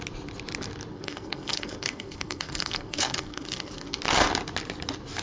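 A trading card pack's wrapper crinkling and being torn open by hands in nitrile gloves: a run of short, sharp crackles, the loudest about four seconds in.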